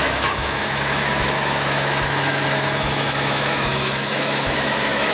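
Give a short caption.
Kubota compact diesel tractor's engine running steadily as the tractor drives across the floor, dragging its rear box blade through loose stone dust.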